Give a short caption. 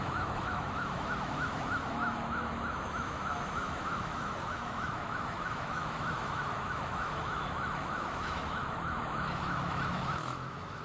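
An emergency vehicle's siren warbling rapidly and continuously over the steady rumble of passing road traffic.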